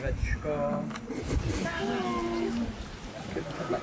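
A person's voice giving two long, drawn-out cat-like meows, one after the other. A short low rumble of wind on the microphone comes between them.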